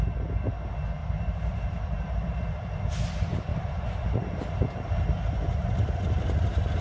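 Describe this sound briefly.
Freight train led by a Norfolk Southern GE ES40DC diesel locomotive approaching and passing, with a heavy low engine rumble.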